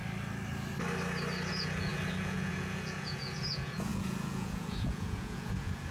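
Motor scooter engine running with a steady low hum, with short high chirps in the middle.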